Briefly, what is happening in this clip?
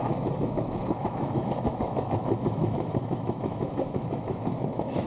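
Cruiser skateboard wheels rolling steadily over stone paving slabs: a loud, continuous gritty rumble with an occasional sharper click.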